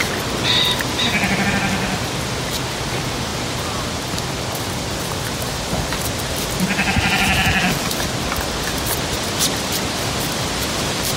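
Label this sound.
sheep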